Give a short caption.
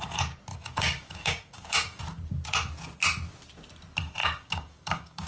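Kitchen knife chopping a crumbly bubble bar on a marble-and-wood cutting board.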